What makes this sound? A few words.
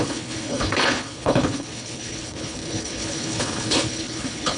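kitchen tap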